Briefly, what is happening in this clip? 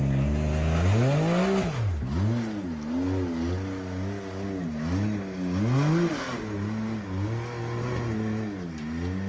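Can-Am side-by-side's engine revving up and down as it crawls up a rock ledge.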